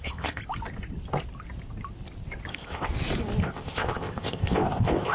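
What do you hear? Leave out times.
Choppy water lapping against a kayak hull, with wind on the microphone and many small knocks throughout.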